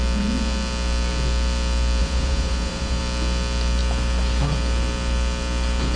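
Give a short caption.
Steady low electrical mains hum with a faint buzz of many even overtones above it.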